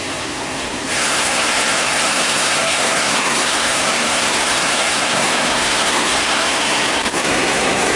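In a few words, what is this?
running water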